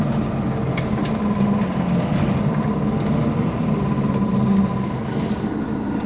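Mercedes-Benz Citaro facelift city bus idling steadily at a standstill: a low, even engine hum with a faint steady whine above it.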